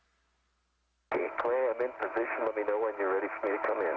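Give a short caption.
Voices over a spacewalk radio loop: thin, narrow-band radio speech in several separate transmissions, each cutting in and out abruptly with silence between them.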